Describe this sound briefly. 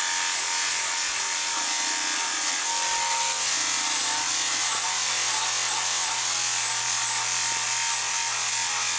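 Cordless electric dog clippers running steadily while clipping a cocker spaniel's coat.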